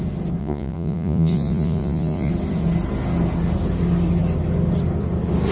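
Airbrush hissing as it sprays, stopping about half a second in, starting again after about a second, and stopping once more a little over a second before the end.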